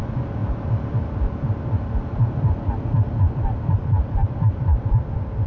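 Low throbbing pulses, about two a second and uneven, over a steady low hum, with runs of faint short high blips about halfway through and again later.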